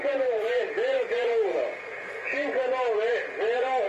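Speech only: a man speaking Italian, reading out a radio contest exchange, "59-001", in two stretches with a short pause between.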